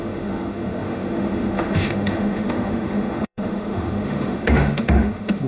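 A low steady hum with a light click about two seconds in, a brief dropout, then two heavy dull knocks about half a second apart near the end, as the breakers in a distribution board are being worked on with a screwdriver.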